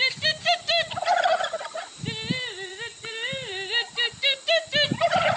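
A flock of white domestic turkey toms gobbling, bout after bout, with several birds calling over each other.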